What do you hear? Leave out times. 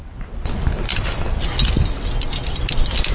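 Metal climbing gear clinking: carabiners and the rack on the harness knocking together in a string of sharp, irregular clicks as the climber moves past a clipped quickdraw.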